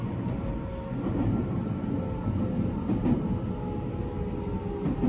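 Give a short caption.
Running sound of a JR Shikoku 6000 series train: its Toshiba GTO-VVVF inverter whines in several tones that slowly fall in pitch as the train slows into a station, with occasional clicks of the wheels over rail joints.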